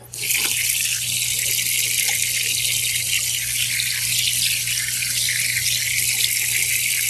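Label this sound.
water tap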